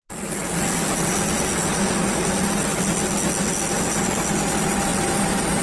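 Tattoo machine running with a steady buzz as the needle tattoos the skin of a forearm; it starts suddenly a moment in.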